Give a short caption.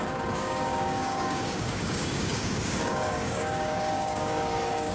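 Loaded covered hopper cars of a freight train rolling past with a steady rumble and clatter of wheels on rail.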